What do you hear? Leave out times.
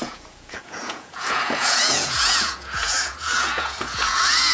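MarsCat robot cat's servo motors whirring in a run of short bursts, with rising-and-falling whines, as the robot comes alive and starts moving its head, body and tail.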